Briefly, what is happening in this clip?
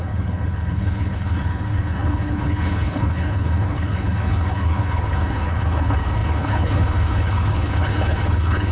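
Diesel locomotive's air horn sounding four blasts (long, short, long, long) over the steady low rumble of a passing train, which grows louder after the last blast.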